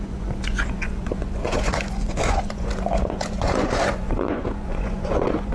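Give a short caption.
A person biting and chewing a clump of frozen crushed ice: a dense, rapid run of crisp crunches.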